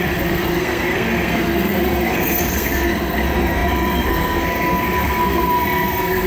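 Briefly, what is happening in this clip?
Empty oil tank cars of a freight train rolling steadily past: a continuous rumble of steel wheels on rail.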